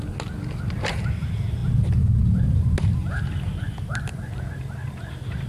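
A baitcasting rod being cast and its reel worked: a swish and two sharp clicks about two and a half seconds apart, over a steady low rumble, with small birds chirping faintly.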